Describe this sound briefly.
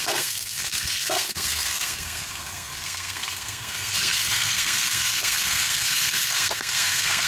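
Red chillies and a minced paste sizzling in hot oil in a frying pan, stirred with a spatula that knocks and scrapes against the pan.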